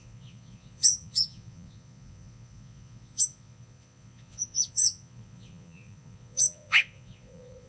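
Fledgling American robin giving short, sharp, high chirps, about eight of them at irregular intervals, some in quick pairs.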